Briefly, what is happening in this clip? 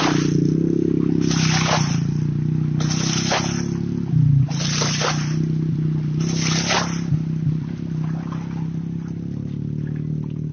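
Bucketfuls of water thrown onto a bank of sand and gravel, washing the sand off the stones.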